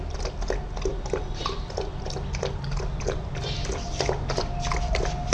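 Puppy lapping water from a plastic tub: a steady run of quick, wet laps, about four or five a second.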